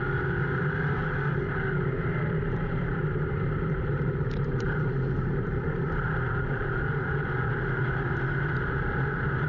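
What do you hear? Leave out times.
Ford Crown Victoria race car's V8 running hard at high revs, heard from inside the cabin, with loud road and body noise.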